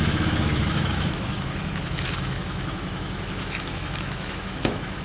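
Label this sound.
motor drone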